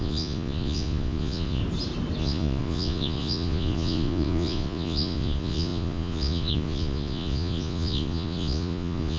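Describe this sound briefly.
Birds chirping: frequent short, high chirps throughout, over a steady low background rumble.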